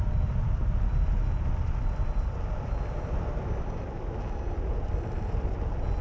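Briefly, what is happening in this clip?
Wind rushing over the microphone of a camera on a hang glider in flight: a steady, low buffeting that rises and falls a little in strength.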